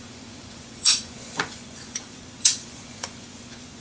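Two short, sharp clicks about a second and a half apart from working at a wax injector and its rubber molds, over a faint steady hum.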